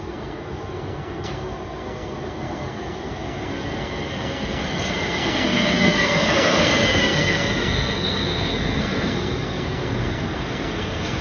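London Northwestern Railway Class 350 Desiro electric multiple unit pulling into the platform. It grows louder as it approaches and is loudest about five and a half to six and a half seconds in as it runs past close by, with high whining tones over the rumble of the train.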